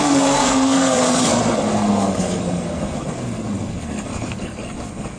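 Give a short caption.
Car engine revving hard while drifting.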